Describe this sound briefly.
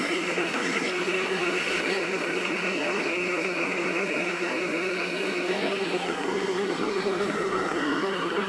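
Radio-controlled 8x8 military truck model running, a steady engine-like drone that holds one low pitch.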